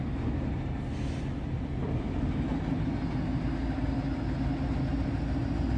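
Diesel engine of a large Liebherr all-terrain mobile crane running steadily, a continuous low hum with a steady tone that grows a little stronger about halfway through. A short hiss comes about half a second in.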